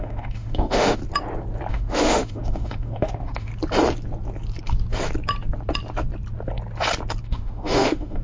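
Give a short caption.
Close-miked eating sounds: wet chewing of sauced noodles as a run of sharp mouth clicks with a few longer slurps.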